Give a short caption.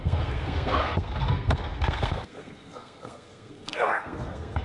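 Loaded barbells with rubber bumper plates thudding onto lifting platforms, several sharp impacts.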